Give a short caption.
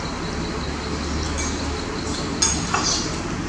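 Metal spoons clinking and scraping against porridge bowls during eating: a few light, separate clinks.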